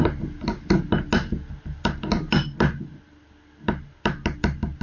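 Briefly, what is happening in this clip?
Metal spoon stirring a thick paste of gram flour and milk in a fluted glass bowl, clinking and scraping against the glass in quick, irregular strokes, with two short pauses.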